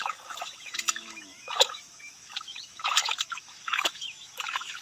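Feet and hands squelching and splashing in shallow muddy water, in irregular short wet bursts, as mud is dug and trodden.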